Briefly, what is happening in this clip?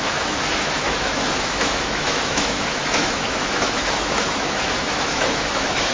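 Steady rain: a dense, even hiss with many separate drop hits standing out.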